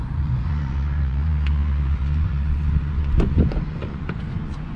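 Low, steady hum of a running vehicle engine that eases off about three seconds in, followed by a few sharp clicks and knocks of hard plastic as a hand works the latch of a compact tractor's rear storage box.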